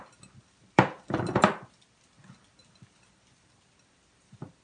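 Glass mixing bowl knocking and clunking on a wooden countertop as a sticky ground-chicken mixture is kneaded by hand in it: a few sharp knocks in the first half, the loudest about a second in, then a quiet stretch and a few light taps near the end.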